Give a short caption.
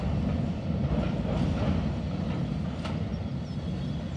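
Steam-hauled passenger train crossing a steel bridge: a heavy rumble that starts suddenly, with the wheels clicking over the rail joints in a regular rhythm.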